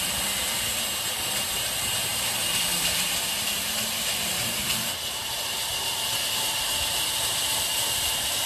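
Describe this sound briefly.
Sawmill band saw running and cutting through a kauri log, a steady loud hiss with a high whine.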